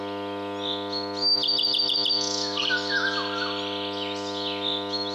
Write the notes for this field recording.
Las transformator rec. Rafał Kołacki